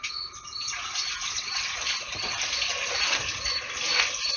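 Water pouring steadily into a plastic barrel of tomatoes, topping the pickling brine up to the brim. A faint high chirp repeats about three times a second behind it.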